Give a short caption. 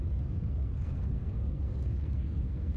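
Loud, steady, low cabin rumble inside a jet airliner as it rolls along the runway after landing.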